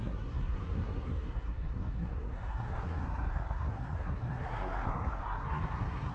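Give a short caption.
Steady wind rush and low rumble on the microphone of a camera riding along on a Segway Ninebot Max electric kick scooter, with street traffic that swells and fades.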